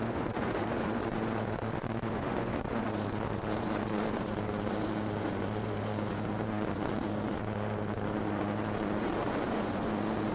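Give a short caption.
Durafly Tundra model plane's electric motor and propeller, heard from the onboard camera, running steadily with a hum and a thin high whine over wind rush.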